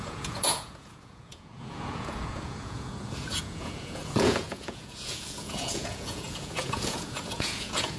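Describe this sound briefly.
Hands handling plastic clips, a rubber grommet, wiring and a metal bracket on a car's front end: scattered clicks and knocks.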